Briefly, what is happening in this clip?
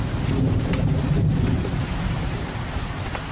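Steady rain falling.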